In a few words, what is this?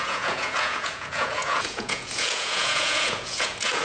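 hand tool work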